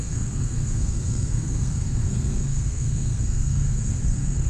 Paulding Ave, Northvale, NJ, USA - Neighborhood Ambience
This is a recording of the general ambience surrounding the neighborhood, as captured from a house on Paulding Avenue. Insects are heard throughout the recording, along with the occasional car, planes passing overhead, and the droning of a leaf blower in the background.
[Tascam Dr-100mkiii w/ Primo EM-272 omni mics]
Bergen County, New Jersey, United States, 24 August